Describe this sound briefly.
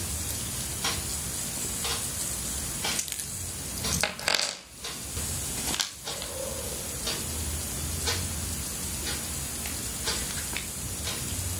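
Small metal RCA jacks and hook-up wires handled between the fingers, giving faint irregular clicks and taps over a steady hiss.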